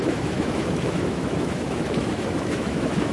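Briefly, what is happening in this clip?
Steady rushing noise like surf or wind, even and unbroken with no swell or pauses: the masking track of a subliminal recording, with the affirmations layered under it.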